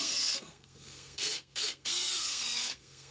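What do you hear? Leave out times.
Battery drill pilot-drilling a hole through a foam-filled bulkhead.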